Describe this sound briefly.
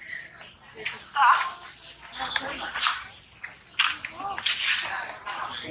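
Young long-tailed macaques squealing in short, sharp, high-pitched cries during a scuffle. The cries come again and again.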